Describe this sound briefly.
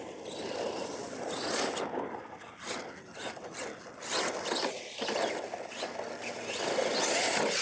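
R/C monster truck driving on a loose dirt track: its drive motor and gears running while the tyres scrape and scrabble over the dirt, swelling and easing as it speeds up and turns.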